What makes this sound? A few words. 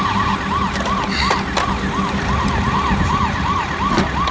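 toy siren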